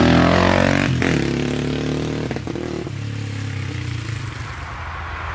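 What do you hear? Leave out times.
Motorcycle engine running and revving as it rides past, its pitch rising and falling.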